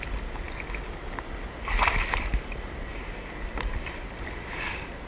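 Water splashing and sloshing against a kayak hull as a hooked bass thrashes at the surface beside the boat. The loudest splash comes about two seconds in, with a few faint clicks.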